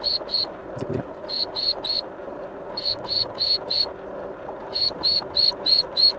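An insect chirping in runs of three to six short, evenly spaced high chirps with pauses between the runs, over a faint steady hum.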